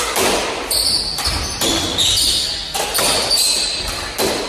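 A squash doubles rally: the ball smacked by racquets and hitting the walls about every half second, each strike echoing around the court, with short high squeaks of shoes on the hardwood floor between.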